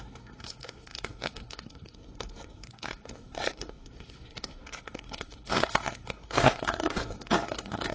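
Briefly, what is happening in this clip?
The plastic cellophane wrapper of a Panini Prizm cello pack of trading cards being torn open and crinkled by hand.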